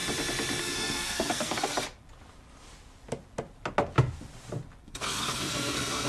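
Handheld power tool with a 6 mm socket spinning in two runs of about two and a half seconds each, backing out the door panel's bottom bolts, with a few clicks and knocks between the runs.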